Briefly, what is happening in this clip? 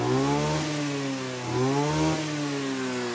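AGRIP A270H brush cutter's 27cc two-stroke engine (34 mm bore) revved again and again: about a dozen throttle blips, each picking up sharply and falling back.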